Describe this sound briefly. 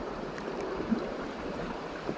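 Water lapping and sloshing against a small boat's hull.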